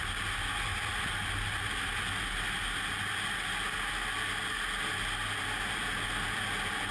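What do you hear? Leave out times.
Ski-Doo snowmobile running at a steady speed: a continuous engine drone with the hiss of track and wind.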